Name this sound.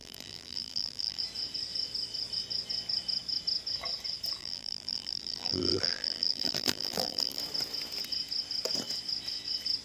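insects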